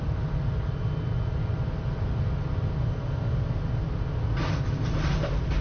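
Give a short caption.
Excavator's diesel engine running steadily under load.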